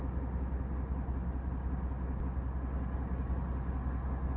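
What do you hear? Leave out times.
Fishing boat's engine running steadily, a constant low drone with a steady hum.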